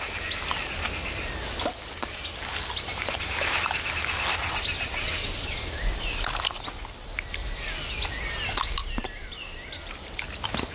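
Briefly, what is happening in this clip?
Outdoor natural ambience: scattered short bird chirps over a steady high hiss, with sharp clicks and rustles throughout.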